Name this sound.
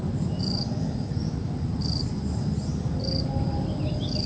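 insect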